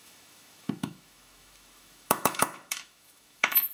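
Small steel jig parts and pins being handled and set down on a wooden bench: light clinks and clicks, a couple about a second in, a quick run of three or four after two seconds, and a few more near the end.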